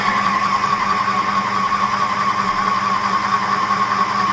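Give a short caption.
Pfaff Creative 1469 sewing machine's motor running steadily while it winds a bobbin, a constant whine.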